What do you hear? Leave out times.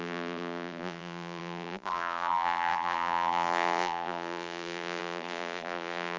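Lancia Delta Integrale Group A rally cars, each with a turbocharged four-cylinder engine, revving hard and rising and falling in pitch through gear changes. Several cars are heard one after another, with abrupt breaks between them.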